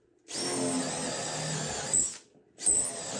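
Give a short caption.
Cordless drill boring holes through a 1-inch-thick wooden workbench top. It runs at a steady whine in three main runs.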